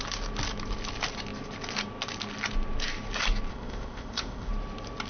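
Foil wrappers of Mosaic soccer trading-card packs crinkling and rustling as the packs are handled, in scattered short crinkles and light ticks.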